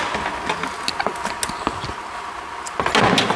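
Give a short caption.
Irregular knocks and taps from body kit parts being handled and set in place. They come in three bunches.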